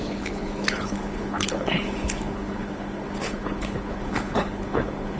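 Person drinking from a glass soda bottle: faint mouth and swallowing sounds with a few light scattered clicks, over a low steady hum.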